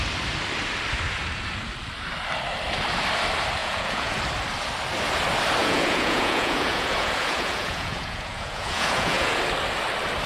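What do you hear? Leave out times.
Small waves breaking and washing up on the shore.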